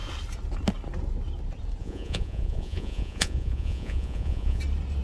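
Jeep Cherokee Trailhawk heard from inside the cabin, crawling over a rough, rutted dirt road: a steady low rumble from the engine and tyres, with a few sharp knocks and rattles as the suspension works over the bumps.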